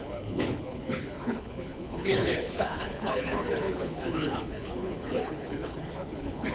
Namur, Belgique - Bar terrace
Near the train station, people are sitting on the terrace and speaking loudly. During this time, we guess a good-natured discussion. Namur is a warm city.
Namur, Belgium, 23 November